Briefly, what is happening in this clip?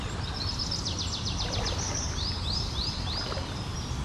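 A songbird singing a few quick phrases of short, rapidly repeated high notes over steady low outdoor background noise.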